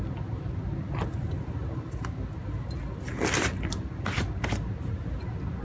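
Hands handling a clutch master cylinder assembly and small metal parts: a few light clicks and taps, with a short rustle about three seconds in.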